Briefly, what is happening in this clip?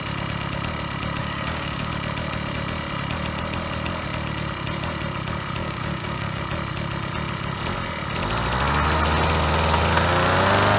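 Xcooter Thunder XC1000-ATX scooter's small gas engine idling steadily.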